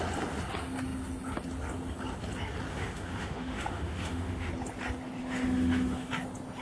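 A dog whining: one steady, drawn-out whine with short breaks, along with quick panting breaths.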